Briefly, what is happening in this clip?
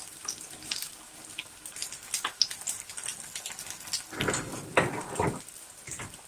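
Gram-flour (besan) batter sizzling faintly in a little ghee on a hot frying pan while it is spooned in and spread, with many clicks and scrapes of a metal spoon on the bowl and pan and a few louder knocks.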